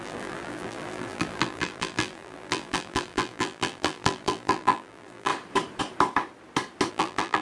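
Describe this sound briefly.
Quick hammer blows driving nails into a particleboard stand.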